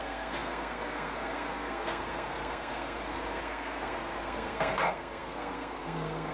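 Steady low mechanical hum with a brief clatter about four and a half seconds in.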